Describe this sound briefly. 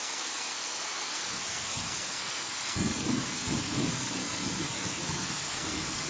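Heavy rain falling steadily.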